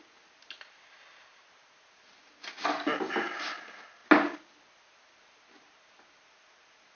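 A cord being pulled and knotted tightly around a rotary telephone's handset: about a second and a half of rubbing and rustling about two and a half seconds in, ending in one sharp knock.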